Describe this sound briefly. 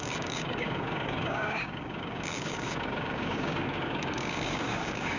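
Boat engine idling steadily under the noise of wind and water, with a heavy Penn Fathom II two-speed fishing reel being cranked against a big shark.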